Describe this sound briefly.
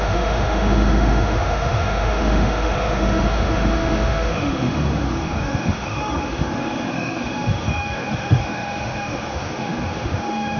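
Hydraulic system of an Aichi SH09A truck-mounted aerial lift working the boom down to its stowed position, driven by the idling 4M50 diesel of the Mitsubishi Canter: a steady high whine over the engine.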